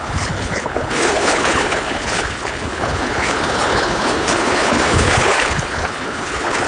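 Outdoor wind and water noise, an even rushing hiss, with scattered small clicks and knocks.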